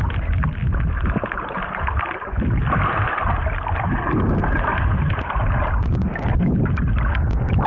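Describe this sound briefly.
Muffled underwater sound picked up by a camera in a waterproof housing.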